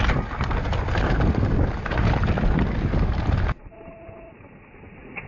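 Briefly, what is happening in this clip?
Mountain bike rattling and clattering down a trail of loose rock, with tyres crunching over stones and wind on the microphone.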